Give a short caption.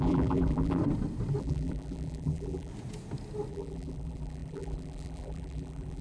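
Inside a car creeping along at low speed while towing a trailer: steady low engine and road noise from the cabin.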